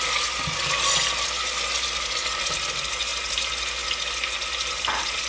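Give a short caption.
Raw mutton pieces sizzling in hot oil in a pressure cooker as they are browned, stirred with a spatula that now and then knocks and scrapes against the pot.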